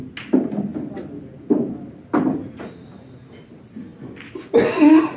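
Pool hall sounds: a few soft knocks scattered through, then a sharp clack about four and a half seconds in, followed by a short rush of noise.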